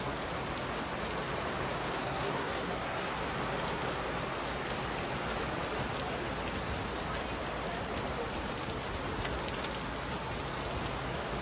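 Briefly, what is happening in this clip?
A rain shower falling steadily, an even hiss of drops.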